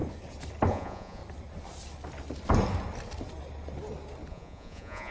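Two sharp thumps of the fighters' bodies against the ring canvas while grappling, about two seconds apart, the second louder, over a steady low hum. Voices start up near the end.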